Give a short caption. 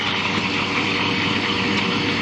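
Fracino commercial espresso machine running while a shot pours.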